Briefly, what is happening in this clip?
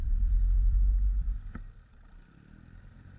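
Loud, muffled low rumble of water rushing over a waterproof camera housing held at the waterline beside a running boat motor.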